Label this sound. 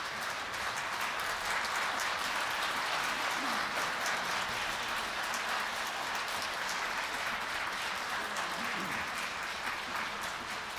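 audience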